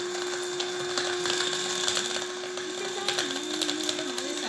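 Small electric blade grinder running steadily, its blade chopping dried orange peel into powder, with a scatter of quick clicks from the pieces hitting the bowl over a steady motor hum.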